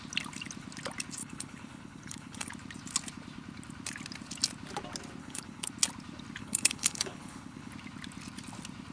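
Raw shrimp being peeled by hand over a steel basin of water: scattered small wet clicks and crackles of shell, with water dripping and trickling off the hands. A steady low hum runs underneath.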